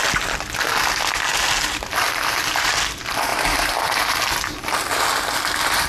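Saltine crackers being crushed by hand in their plastic packet: crackling crunches mixed with wrapper crinkle, in several bursts.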